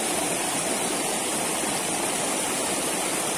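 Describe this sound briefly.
Steady rushing of flowing stream water, an even hiss that does not change.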